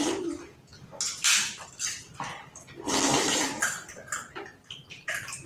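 Slurping of golgappa pani (spiced water) drunk straight from a steel bowl. It comes as several short noisy sucks with gaps between, the longest about two and a half seconds in.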